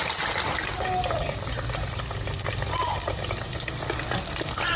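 Crinkle-cut French fries deep-frying in hot oil in a Presto Kitchen Kettle deep fryer: a steady sizzle full of small crackles.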